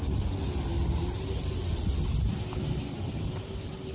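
A steady, high-pitched insect chorus shrilling in the trees, with a fast, even pulse. A low rumble runs underneath it.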